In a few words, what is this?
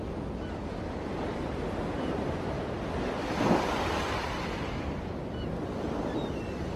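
underwater noise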